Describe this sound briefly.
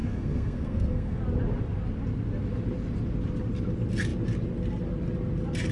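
Passenger train in motion heard from inside the carriage: a steady low rumble with a faint constant hum, and scattered short clicks and rattles.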